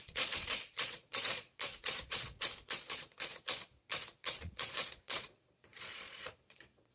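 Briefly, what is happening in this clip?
Keys typing on a 1967 Smith Corona Super Sterling manual typewriter.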